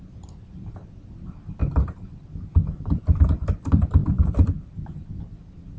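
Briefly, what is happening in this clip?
Typing on a computer keyboard.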